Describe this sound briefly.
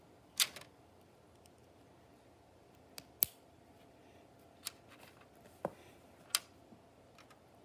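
Small plastic Lego pieces clicking as they are snapped together and handled: scattered sharp clicks.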